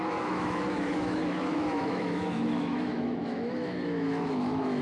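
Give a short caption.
A pack of dirt-track race cars racing around the oval with engines at high revs.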